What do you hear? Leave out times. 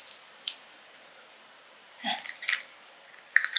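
Cat biting and chewing at a plastic Churu lick-treat tube.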